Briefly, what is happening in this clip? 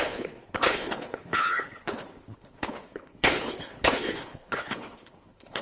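Pistol shots fired in rapid strings: three long volleys with brief pauses between them. Steel targets ring out with a short metallic ding after some of the hits.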